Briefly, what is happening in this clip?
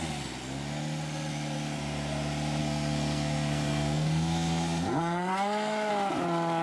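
Citroën DS3 WRC rally car's turbocharged four-cylinder engine at full test pace.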